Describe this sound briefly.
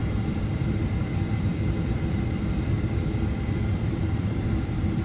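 Cabin noise of a Boeing 777-200ER on final approach: its GE90-92B turbofan and the rushing airflow over the wing make a steady deep rumble with a few constant whining tones above it.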